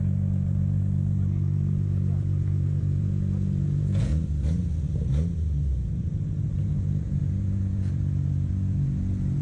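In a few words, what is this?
car engine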